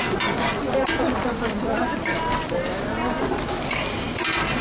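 Metal spatulas scraping and clinking on a flat griddle as a filled pancake is folded and pressed, over a low sizzle of frying. Sharp clinks come a few times, with a quick cluster near the end.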